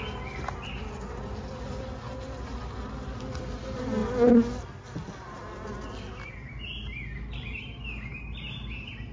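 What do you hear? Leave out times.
Honey bees buzzing steadily in an open Layens horizontal hive.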